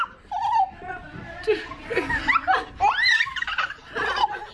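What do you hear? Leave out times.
Young children laughing and shrieking in quick, high, arching cries, with a man laughing along, as they ride down an enclosed plastic tube slide.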